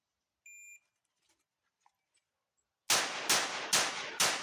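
A shot timer's start beep, about a second long, then, about three seconds later, four rapid shots from a Rossi RP63 .357 Magnum revolver. The shots come a little under half a second apart, each with a sharp report and a ringing tail, as the revolver is fired quickly from a draw from concealment. It is loaded with Blazer 158-grain ammunition.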